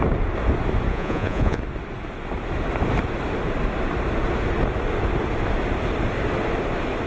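Typhoon eyewall wind blowing hard in gusts, buffeting the microphone, with driving rain. A few sharp ticks are heard about 1.5, 3 and 4.5 seconds in.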